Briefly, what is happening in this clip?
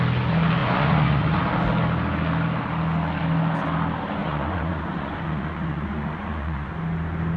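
Large propeller aircraft flying low overhead.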